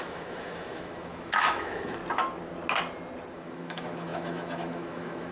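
Two sharp metallic clanks with a brief ring, about one and a half and two and a half seconds in, then quiet rasping strokes of a hand file drawn across the steel Damascus piece clamped in a vise.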